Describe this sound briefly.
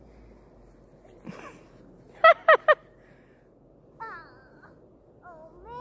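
A toddler's wordless vocal sounds between quiet stretches.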